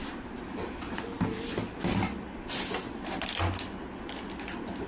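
Craft supplies being handled over a plastic tray on a wooden table: several knocks and clicks with light rustling, the sharpest knock a little under two seconds in.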